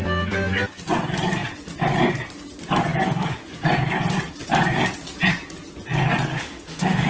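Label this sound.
dog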